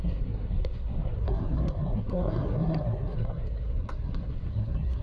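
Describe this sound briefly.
Running noise of an E4 series MAX Shinkansen at speed, heard from inside a lower-deck seat.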